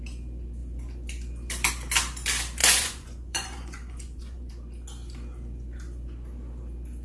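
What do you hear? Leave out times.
Table utensils (chopsticks, spoons and a fork) clinking and scraping against ceramic bowls and plates during a meal, in scattered light clicks.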